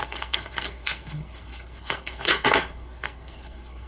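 A deck of tarot cards being shuffled by hand, with several short crisp flurries of cards flicking and slapping together. The loudest comes about two and a half seconds in, and the sound stops about a second before the end.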